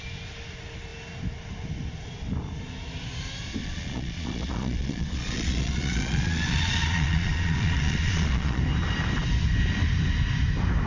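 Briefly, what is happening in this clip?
Airliner engines running.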